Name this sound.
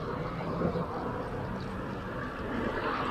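traffic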